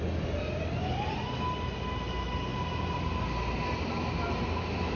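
MARTA Hitachi CQ311 subway railcar in motion over a low rumble. A thin electric whine rises in pitch over the first second and a half, then holds at one steady note.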